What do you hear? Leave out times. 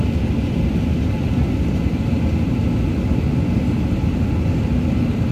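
Steady low rumble of jet engine and airflow noise heard inside the cabin of an Airbus A380-800 climbing out after takeoff, even throughout with a few faint steady tones above it.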